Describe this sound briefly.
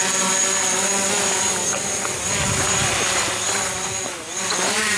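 DJI Mavic Pro quadcopter's propellers whining in flight, the pitch wavering up and down as it is steered through tight manoeuvres.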